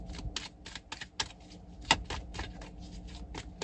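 A deck of tarot cards shuffled by hand: a run of light, irregular card clicks and snaps, the sharpest about two seconds in.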